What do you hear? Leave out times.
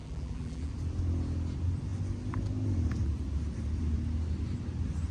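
A motor vehicle passing out of sight.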